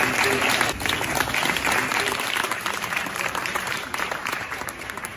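Audience applauding, loud at first and fading out toward the end.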